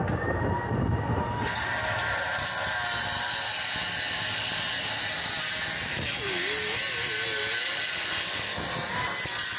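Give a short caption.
A few knocks and clatter of metal parts being handled.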